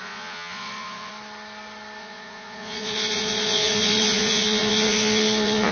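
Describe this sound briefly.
Electric wood lathe's motor humming steadily.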